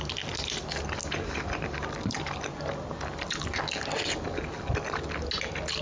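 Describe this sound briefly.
Close-miked chewing and mouth sounds of a person eating, with irregular wet smacks and clicks.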